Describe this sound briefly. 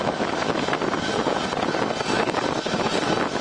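Boeing C-17 Globemaster III's four Pratt & Whitney F117 turbofan engines running at taxi power as the jet rolls past: a steady rushing roar with a whine in it.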